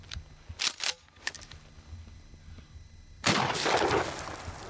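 A single shot from a 12-gauge pump-action shotgun firing a short mini-shell slug, about three and a half seconds in, with a long echoing tail. The slug bursts a 2-gallon water jug. Two sharp clicks come a little under a second in.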